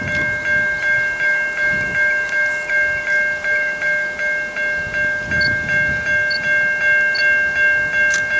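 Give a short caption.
Level crossing warning bell ringing continuously in an even, repeating pulse, over the low rumble of an approaching V/Line N class diesel locomotive.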